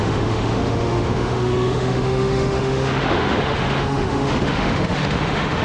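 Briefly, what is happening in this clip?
Kawasaki Ninja ZX-10R's inline-four engine running at road speed, heard from the rider's seat under steady wind rush on the microphone.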